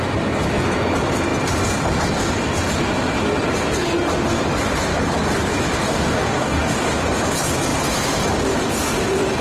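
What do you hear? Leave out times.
Loaded autorack freight cars rolling past at close range: a loud, steady rumble of steel wheels on rail with a thin, steady high ring over it.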